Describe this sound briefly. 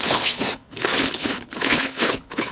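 Slime being pressed and squished by hand.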